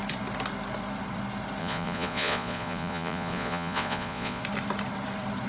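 Wild greens and bacon frying in a pan, a faint crackle of scattered light clicks over a steady hum, with one short sharp noise about two and a half seconds in.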